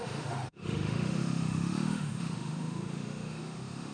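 A motorcycle engine running with a fast, even beat, starting abruptly just under a second in and gradually fading toward the end.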